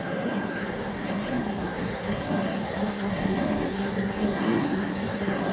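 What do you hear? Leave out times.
3E659 drill-bit grinding machine running.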